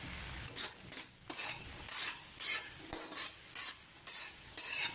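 Metal spatula scraping and knocking against a wok about twice a second while stir-frying diced chayote with garlic and onion, the hot oil sizzling steadily underneath.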